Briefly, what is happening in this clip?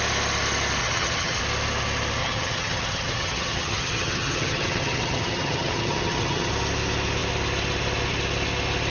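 A 2002 Porsche 911 Carrera's 3.6-litre flat-six is revved several times in two bursts, its pitch climbing and falling with each blip, heard first at the tailpipes.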